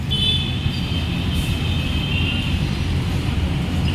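Royal Enfield Super Meteor 650's parallel-twin engine idling steadily, with a sharp click at the very start as the ignition key switch is handled.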